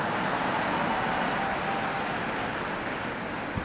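Audience applauding, swelling in the first second or two and then slowly dying away.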